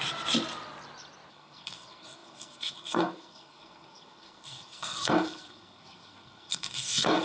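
Knife slicing a red onion into thin rings on a plastic cutting board: three slow cuts about two seconds apart, each ending in a sharp knock of the blade on the board, with small crisp ticks as the blade goes through the onion layers. Before the first cut there is only faint outdoor background.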